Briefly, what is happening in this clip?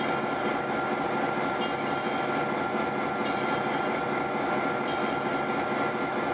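Former Southern Railway No. 630 steam locomotive's bell ringing in repeated strokes as the train approaches.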